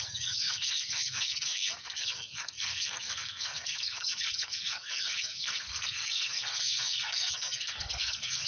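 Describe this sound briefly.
Dense chorus of many birds chirping and calling together, a continuous mass of overlapping high-pitched chirps.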